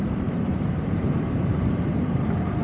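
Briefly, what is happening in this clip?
Suzuki Gixxer single-cylinder motorcycle running at cruising speed.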